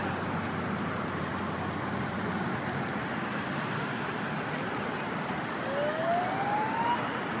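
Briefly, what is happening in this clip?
A vehicle siren giving short rising whoops.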